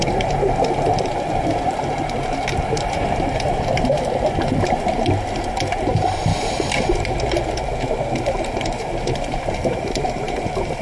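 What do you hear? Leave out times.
Scuba diver's breathing heard underwater through a camera's waterproof housing: a steady muffled water rumble.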